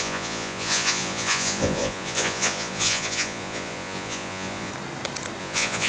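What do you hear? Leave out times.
Shiny red decorative paper crinkling in irregular bursts as it is handled and pressed along the edge of a cardboard box, with scattered light clicks.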